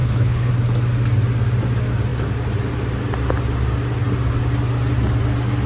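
Steady low mechanical hum filling a submarine's steel compartment, with a few faint clicks.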